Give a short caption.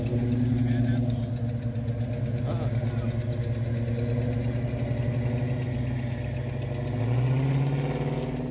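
A car engine idling steadily.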